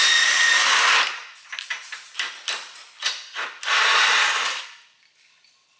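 A power tool runs in two bursts of about a second each, with a string of short metallic knocks and clicks between them.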